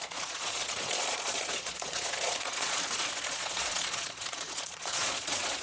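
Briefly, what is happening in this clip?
Clear plastic bag crinkling and rustling continuously as a cap is unwrapped from it.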